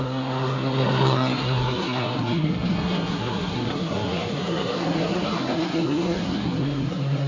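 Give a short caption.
A steady, loud, low machine drone with a steady pitch.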